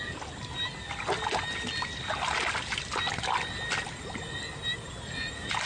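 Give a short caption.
Shallow muddy water splashing and sloshing as someone wades through it and gropes with bare hands for fish, in several short bursts. A steady high-pitched tone runs underneath.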